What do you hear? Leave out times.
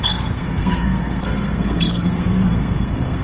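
Canary calling.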